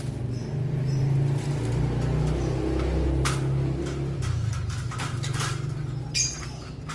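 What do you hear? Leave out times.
Lovebirds fluttering and flapping in a wire cage while a hand reaches in to catch them.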